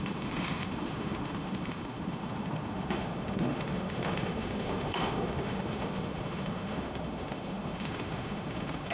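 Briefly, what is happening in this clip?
Atlantic salmon kabobs sizzling on a gas grill over flaring flames, a steady faint sizzle. Sharp clicks and clanks of metal tongs against the grill, scattered through it, are the loudest moments.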